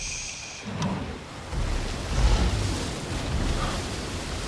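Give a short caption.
Deep rumbling swells over a steady wash of noise like moving water, the film sound of a giant moss-covered buffalo-like creature standing in a marsh.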